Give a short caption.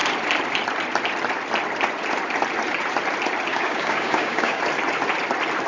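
Audience applauding.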